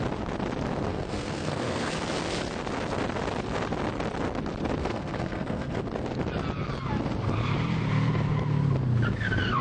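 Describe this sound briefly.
Wind rushing past an open car window over steady engine and road noise as the car is driven fast on a winding course.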